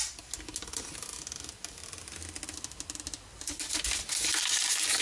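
Packaging wrap being pulled and torn off a new iPhone 12 mini box. It starts with a few sharp clicks and faint rustling, then turns into dense crackling and tearing from about four seconds in.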